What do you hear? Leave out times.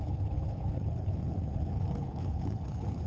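Motorcycle engine running steadily while riding at road speed, heard muffled.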